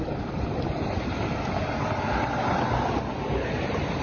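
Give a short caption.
Steady wind rumble on a phone microphone, mixed with the noise of vehicles driving past on the road.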